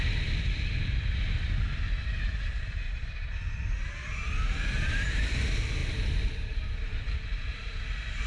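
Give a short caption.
KTM Freeride E electric supermoto's motor whining.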